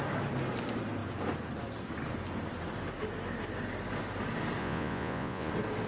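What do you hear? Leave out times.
Bus engine running with road and rattle noise, heard from inside the passenger cabin while it moves.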